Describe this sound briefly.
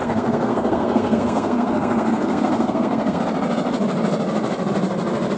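BR Standard Class 9F 2-10-0 steam locomotive passing close with its train of Royal Mail travelling post office coaches, the heavy rolling sound of the train and wheels clattering over the rail joints.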